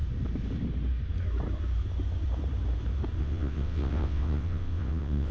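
Wind buffeting a GoPro's microphone as it moves along a street: a steady low rumble with a faint hiss above it.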